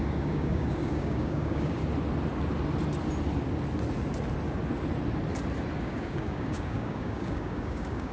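City street traffic: the steady low rumble of passing cars, easing off slowly.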